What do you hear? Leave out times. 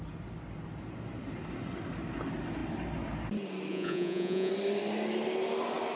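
A motor vehicle's engine running and growing louder.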